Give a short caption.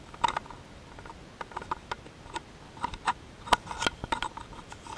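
Irregular clicks and light knocks of a hand-carried camera rattling in its housing or mount as it is walked along, over a steady low hall background.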